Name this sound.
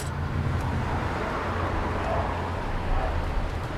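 road traffic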